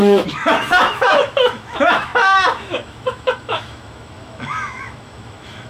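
A man laughing out loud in a run of short bursts lasting about three seconds, then a brief faint vocal sound near the end.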